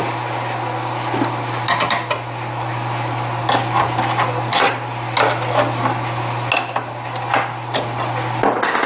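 Sharp metallic clinks and knocks from an adjustable wrench working the clamp-bar bolts of a sheet-metal bending brake, a dozen or so separate strikes, over a steady low hum that stops near the end.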